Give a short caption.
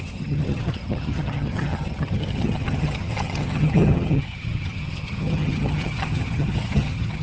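Wind buffeting the microphone.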